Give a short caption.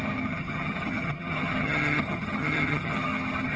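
2007 Sea-Doo RXT personal watercraft running flat out at race speed, its engine note steady but dropping in and out as the hull skips over the chop, over a constant rush of water and spray.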